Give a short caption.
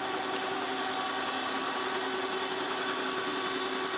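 Halm Super Jet two-color offset envelope press, rebuilt from the frame up, running steadily while feeding and printing envelopes: an even mechanical whir with a constant hum.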